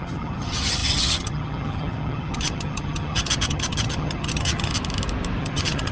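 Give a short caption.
Fishing reel being worked by hand to free braided line that has dug into the spool and no longer runs out through the drag.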